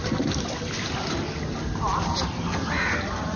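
Water splashing and dripping off a fishing net as it is hauled up out of river water, over a steady low rumble.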